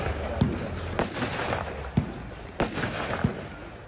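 Funke Argento 'Scarlett' consumer firework (category F2) firing a series of shots: five sharp bangs spaced about a second apart or less, some followed by a short hiss of burning sparks.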